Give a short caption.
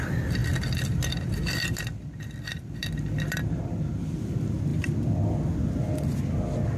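Small metal objects jingling and clinking in scattered clicks.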